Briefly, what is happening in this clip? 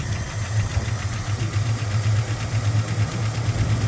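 1967 Dodge Charger's 383 big-block V8 cranked on the starter in several short bursts.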